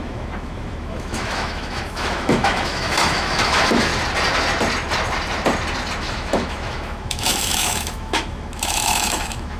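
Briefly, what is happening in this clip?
Hand-worked chain hoist lifting a ride section.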